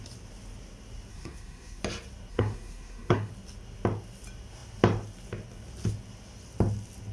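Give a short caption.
Metal wire potato masher pressing boiled potatoes in a ceramic bowl.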